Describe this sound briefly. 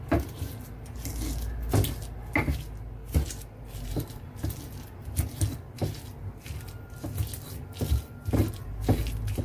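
Stone pestle pounding and grinding roasted chilies, shallots and garlic in a stone mortar (Indonesian ulekan and cobek).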